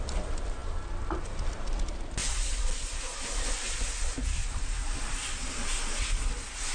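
Wind buffeting the microphone with a fluctuating low rumble. A steady hiss cuts in abruptly about two seconds in.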